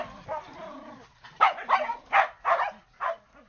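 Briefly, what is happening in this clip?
Shetland sheepdogs barking repeatedly, short sharp barks coming in quick runs with brief pauses between.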